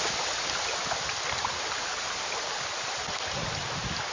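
Shallow river current running over stones: a steady rush of water, with a single sharp click about three and a half seconds in.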